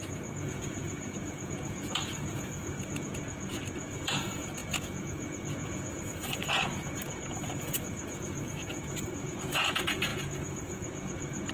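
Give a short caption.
Soft copper air-conditioner tubing being wound by hand around a plastic pipe to bend it into a coil.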